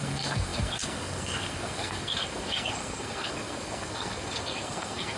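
Large plastic bucket-style hamster wheel on a PVC-pipe stand turning almost silently on its dual bearing: only faint, scattered light ticks, with one sharp click about half a second in.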